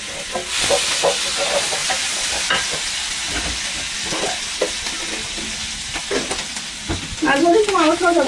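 Fish curry sizzling in a nonstick pan while a wooden spatula stirs and scrapes through it, with scattered taps and one sharp knock nearly three seconds in.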